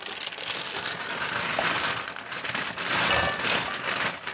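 Clear plastic bag crinkling and rustling as frozen green beans are shaken out of it into a wok, louder about three seconds in.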